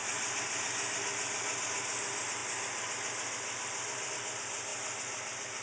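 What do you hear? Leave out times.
Freshly rebuilt 383 Magnum big-block V8 of a 1969 Plymouth Road Runner idling steadily, heard from beside the open engine bay.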